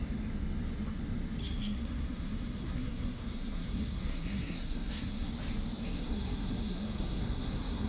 頭城鎮港口里, Yilan County - In the parking lot
Birdsong, Very hot weather, Traffic Sound
Toucheng Township, Yilan County, Taiwan, 7 July 2014